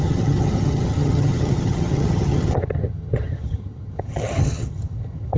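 Running ceiling fan motors give a steady electric hum with an airy whir. It cuts off suddenly about two and a half seconds in. A quieter stretch follows with a few sharp knocks and a brief hiss.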